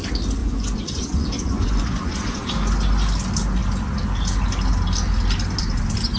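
Kittens chewing small fish: many quick, irregular wet clicks and smacks.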